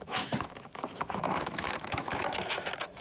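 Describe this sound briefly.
Plastic blister pack and card backing of a toy car's packaging being pulled open by hand.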